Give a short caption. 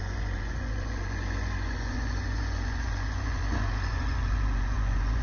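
Bobcat M970 skid steer engine running as the machine pushes deep snow with its bucket.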